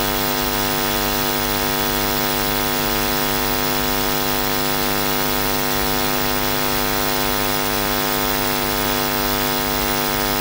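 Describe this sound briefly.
Steady electrical mains hum, a drone of several steady tones stacked together that never changes.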